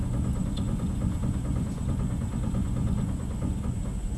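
Tormach PCNC 1100 CNC mill running a steady low hum with a fine, rapid ticking, as an axis is jogged slowly to bring the probe tip against the part.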